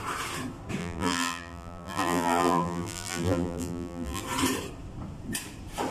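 Trowel scooping cement mortar from a pan and packing it into a wall chase over electrical conduit: a series of irregular scrapes and clinks of the blade on the pan and wall.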